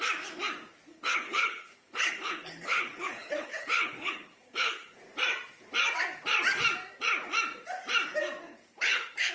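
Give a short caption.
Puppies barking over a shared food bowl, short barks following one another without pause: a squabble over food.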